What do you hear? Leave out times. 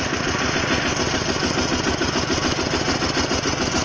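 Engine of a kor yun, a Cambodian two-wheel walking tractor with a single-cylinder diesel, running steadily with a fast, even chug.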